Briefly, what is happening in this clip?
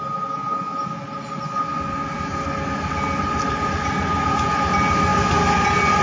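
Diesel freight train approaching and passing, led by a GE AC44CW locomotive.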